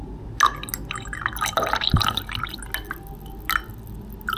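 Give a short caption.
Coffee poured from a coffee press into a ceramic mug.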